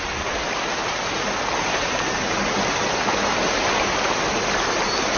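Steady rushing of flowing river water, an even noise that grows a little louder.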